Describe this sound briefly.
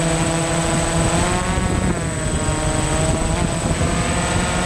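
DJI Phantom FC40 quadcopter's motors and propellers whining steadily in flight, with a thin high-pitched steady tone above them.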